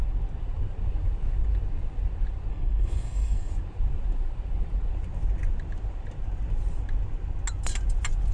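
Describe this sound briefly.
Car driving, heard from inside the cabin: a steady low rumble of engine and tyres on the road.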